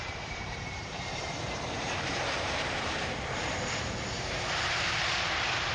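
Airbus A330-200F freighter's twin jet engines coming in to land, passing close by: a loud, steady engine noise with thin whining tones that slowly fall in pitch. The noise swells about four and a half seconds in.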